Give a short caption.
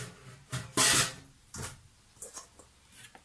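Kitchen clatter: a handful of separate knocks and scrapes of a spoon and plastic food-processor parts being handled, with quiet gaps between them. The food processor's motor is not running.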